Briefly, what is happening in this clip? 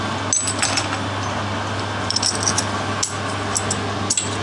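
Small metal tooling clicking and clinking as an ER collet chuck and its collet are handled and assembled for a lathe tailstock, over a steady low hum.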